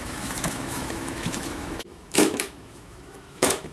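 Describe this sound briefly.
Key and metal latches of an aluminium case being unlocked and opened by hand.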